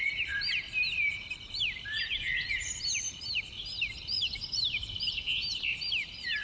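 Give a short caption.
Nature soundscape of many small birds chirping and twittering on and off throughout, over a steady high insect drone and a regular faint high pulsing.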